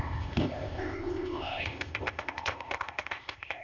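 A baseball smacking into the catcher's mitt on a low strike, a single sharp knock about half a second in, with distant voices around it. Then rapid hand clapping for about two seconds.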